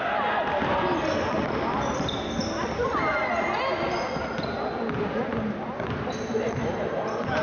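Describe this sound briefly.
Basketball game on a hardwood gym court: the ball bouncing, sneakers squeaking, and players and spectators calling out and chattering, all echoing in the hall.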